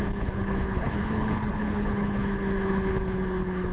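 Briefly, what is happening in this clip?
Honda CB600FS's inline-four engine running at road speed under a heavy rush of wind noise. The engine note sags a little.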